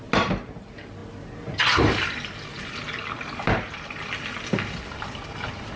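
Stainless steel frying pan knocked down on the ceramic hob, then whisked egg poured from a bowl into the hot oiled pan with a wet splash, and a sharp clink of the bowl against the pan about three and a half seconds in.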